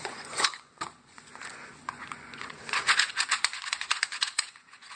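Packaging of a small 2x2 puzzle cube being handled as it is unboxed: the cardboard box rustles and the cube's plastic wrap crinkles. Scattered clicks run throughout, with a busier burst of crackling a little past the middle.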